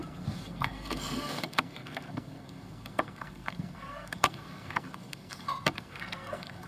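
Metal spoon stirring thin chili pickle sauce in a ceramic bowl, clinking sharply against the bowl every second or so.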